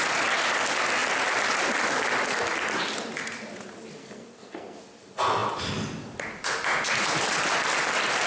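Audience applauding. The clapping dies away about halfway through, then a fresh round breaks out suddenly near five and a half seconds in.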